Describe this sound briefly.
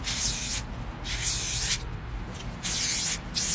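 Aerosol spray paint can hissing as paint goes onto a wall in strokes. It runs in many bursts of varying length, cut by short stops as the nozzle is released and pressed again.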